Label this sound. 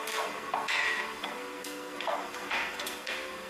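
hydraulic press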